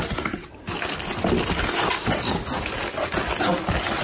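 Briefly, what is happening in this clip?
Plastic packaging crinkling and a cardboard box rustling as plastic-wrapped parts are handled and lifted out, in irregular rustles with a couple of louder knocks.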